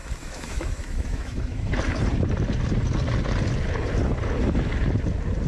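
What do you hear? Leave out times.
Wind buffeting the microphone and mountain-bike tyres rolling over a dirt and gravel trail.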